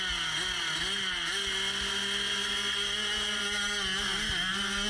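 Motocross bike engine running at steady, fairly high revs with small rises and dips in pitch, heard from a camera mounted on the bike.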